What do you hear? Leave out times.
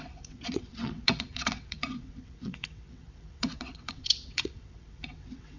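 Scattered small clicks and ticks of a metal ratchet head being handled as grease is packed into it by hand.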